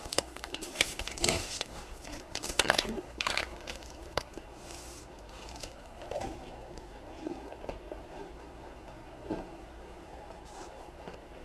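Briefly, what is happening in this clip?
Mouth biting and chewing chunks of freezer frost.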